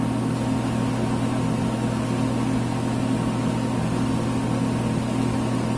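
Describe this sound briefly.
Steady low hum with a faint even hiss, unchanging throughout: room background noise.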